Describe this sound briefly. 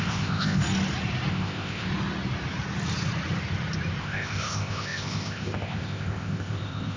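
City street traffic: a steady low rumble and hiss of passing vehicles.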